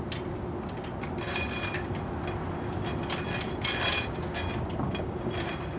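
Metal chain-link gate being worked open by hand: the latch and fence rattle and clink, loudest about one and a half seconds in and again around three and a half seconds in. A steady hum runs underneath.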